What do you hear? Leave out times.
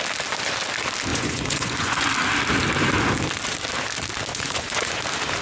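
Small campfire of sticks crackling.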